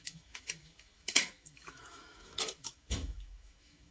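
Light clicks and taps of small objects being handled, with a sharper click about one and a half seconds in and a dull thump about three seconds in.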